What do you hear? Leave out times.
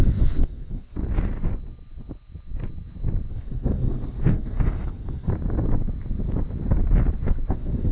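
Irregular footsteps knocking on the steel walkway of a riveted iron bridge, over a heavy low rumble of wind and handling on the microphone.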